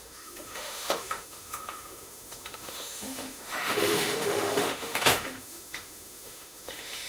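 Clicks, knocks and rattling as a drain inspection camera kit in a hard case is handled and set up, with a rustling stretch about three and a half seconds in and a sharp click about a second later, the loudest moment.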